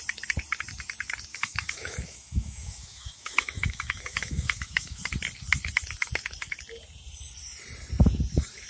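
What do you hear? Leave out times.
Aerosol spray paint can hissing as paint is sprayed, with rapid clicking throughout.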